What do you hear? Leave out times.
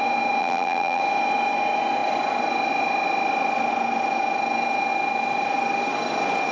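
N700-series Shinkansen train pulling out along the platform.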